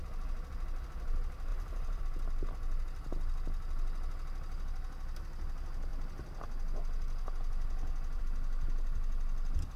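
Sodi rental kart's small engine running slowly as the kart rolls in, then idling steadily from about six and a half seconds in once it has stopped, over a low rumble.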